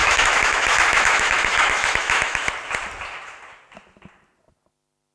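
Applause from a small gathering, separate hand claps audible, thinning out and dying away about three and a half seconds in.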